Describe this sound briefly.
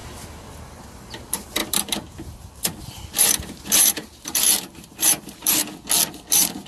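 Ratchet wrench with a 10 mm socket on an extension clicking in quick runs as it backs out the bolts that hold the car door's rear window guide.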